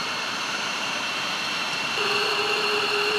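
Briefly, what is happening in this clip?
Jet engines of a KC-10 Extender tanker (three General Electric CF6 turbofans) running steadily as it taxis, with a high steady whine over a broad rush.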